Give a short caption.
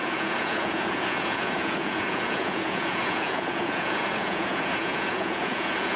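Freight train of loaded tank cars rolling past close by: the steady, loud rumble of steel wheels on the rails, with faint steady ringing tones running through it.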